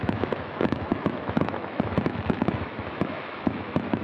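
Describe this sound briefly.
Aerial fireworks display: shells bursting in a dense, continuous barrage of bangs, many overlapping in quick succession without a pause.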